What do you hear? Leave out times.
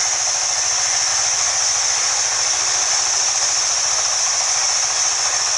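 Sawmill vertical band saw running and ripping lengthwise through a thick wooden slab.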